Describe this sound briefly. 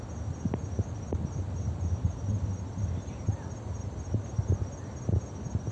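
Insects chirping in a steady, evenly pulsed high trill from the hillside scrub. Beneath it are a low rumble and scattered sharp knocks.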